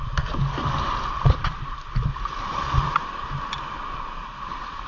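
Double kayak being paddled through shallow water: paddle strokes splashing and water sloshing against the plastic hull. Under it runs a low, uneven rumble with scattered small knocks.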